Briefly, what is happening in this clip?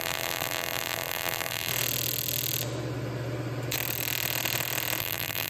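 AC TIG welding arc on an aluminium tank, a steady buzz.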